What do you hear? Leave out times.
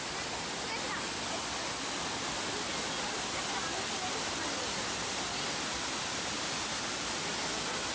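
Steady rushing of a wide, low curtain waterfall, the river pouring over a long rock ledge in one even wash of water noise.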